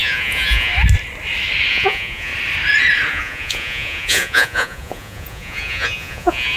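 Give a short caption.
Little corellas making soft, wheezy hissing chatter in short stretches, broken by a few sharp clicks.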